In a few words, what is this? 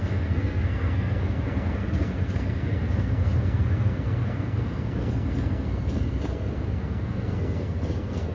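passenger train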